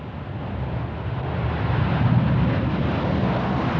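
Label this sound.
helicopter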